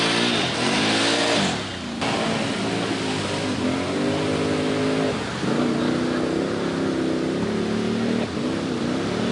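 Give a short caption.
GAZ-66 4x4 truck's engine revving up and down again and again as it drives over rough ground.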